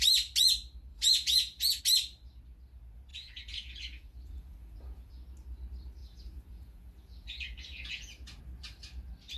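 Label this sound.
songbird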